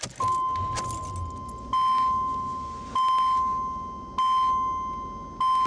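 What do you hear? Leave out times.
Car keys jangling and clicking into the ignition lock.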